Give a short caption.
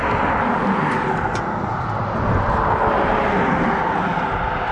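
Car traffic passing on the bridge roadway.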